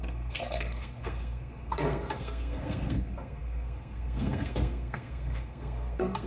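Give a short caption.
Chicken broth being ladled from a stainless stockpot and poured through a plastic canning funnel into glass mason jars: liquid pouring and splashing, with scattered knocks of the ladle against the pot. A steady low hum runs underneath.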